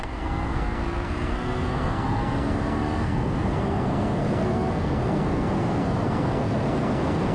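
Ducati Hypermotard 939's L-twin engine accelerating hard under throttle. The pitch climbs for about three seconds, drops once as it shifts up a gear, and climbs again, with wind noise rising with the speed.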